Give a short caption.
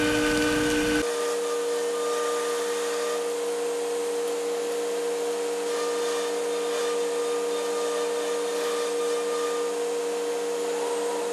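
CNC router spindle running with a steady high whine while its compression bit cuts through melamine sheet, over a constant rush of air from the dust extraction.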